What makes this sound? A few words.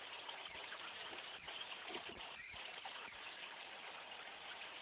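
chirping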